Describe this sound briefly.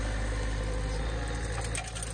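Mini excavator's diesel engine running steadily under working load, with gravel crunching and shifting under the bucket now and then as it digs and loads a truck.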